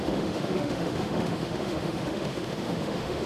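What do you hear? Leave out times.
Rain falling on a car's windshield and body, heard from inside the moving car. It runs as a steady hiss over the car's road and engine noise.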